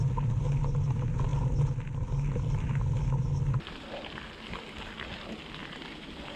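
Mountain bike riding fast down a gravel forest road: a loud, steady low rumble of wind and vibration on the bike-mounted camera's microphone. About three and a half seconds in it cuts to a quieter sound of tyres rolling over gravel, with light ticking.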